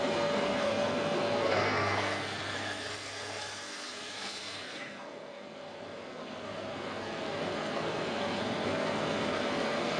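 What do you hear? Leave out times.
Festool TS 55 REBQ plunge track saw running with its dust extraction hose attached, making a steady whine and rush of air as it crosscuts a board along its guide rail. A few sharp clicks come just before it starts.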